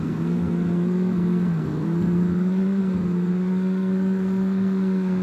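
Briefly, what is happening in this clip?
Turbocharged Suzuki Hayabusa inline-four engine driving a snowmobile through a CVT, running under throttle on about 5 psi of boost.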